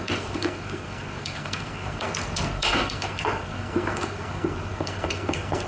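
Spatula scraping and tapping against the inside of a stainless-steel Thermomix jug as thick pastry cream is scooped out into a bowl: an uneven run of light clicks and scrapes, the sharpest about three seconds in.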